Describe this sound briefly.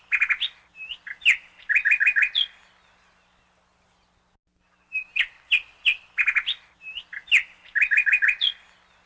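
Bird chirping.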